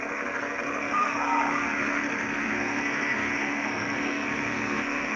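Truck-mounted bitumen emulsion sprayer with compressor running: a steady engine hum that gets a little louder about a second in.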